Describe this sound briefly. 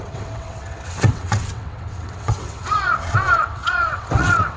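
A few faint, dull knocks of wooden shiitake logs being handled on the stack.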